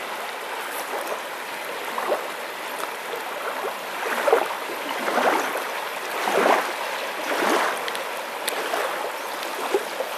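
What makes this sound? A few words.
water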